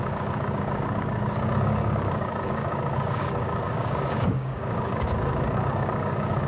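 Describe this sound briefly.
John Deere tractor's diesel engine running steadily, heard from the cab.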